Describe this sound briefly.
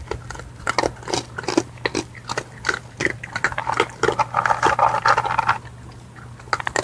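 Raccoons chewing dry kibble close up, a dense, irregular run of crunches that comes in clusters with short lulls.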